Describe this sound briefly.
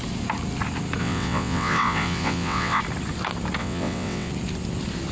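Steady insect noise with a few short, irregular clicks and rustles from handling a garden hose and spray nozzle over dry leaf litter.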